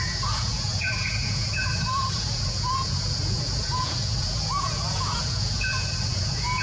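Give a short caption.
Forest ambience.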